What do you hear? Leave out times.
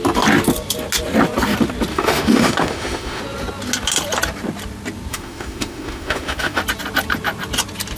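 Hands handling the plastic parts of a car headlight.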